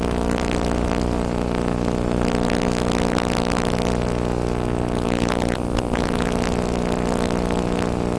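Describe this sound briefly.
A loud, steady buzzing hum with many crackles over it, with no change through the whole stretch.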